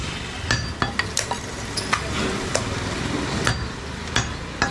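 A large butcher's knife knocking against a wooden chopping block while cutting up a goat leg: about eight sharp, uneven knocks, roughly one every half second to second.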